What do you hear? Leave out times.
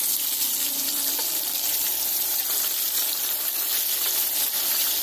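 Halved baby potatoes frying in hot oil in an iron kadai.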